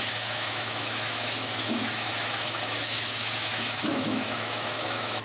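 Oil and masala sizzling in a wok as fried stuffed bitter gourds are stirred through them with a spatula: a steady frying hiss.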